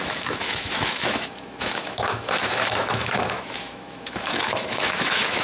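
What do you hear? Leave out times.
Rustling and crinkling of a Think Tank Retrospective 7 fabric shoulder bag and the drone accessories being handled and packed into its divided compartments.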